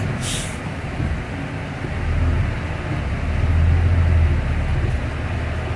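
Semi-trailer truck's diesel engine running, heard from inside the cab, its low drone swelling between about two and five seconds in. A short hiss of air sounds about half a second in.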